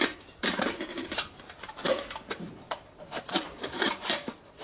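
A series of irregular light knocks and clicks, a few a second with short pauses between them.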